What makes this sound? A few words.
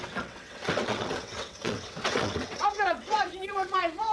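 human voice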